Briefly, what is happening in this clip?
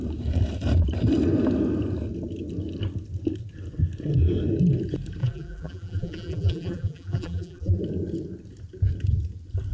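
Muffled underwater water noise picked up by a submerged camera: uneven swells of sloshing and gurgling, with scattered sharp knocks and clicks.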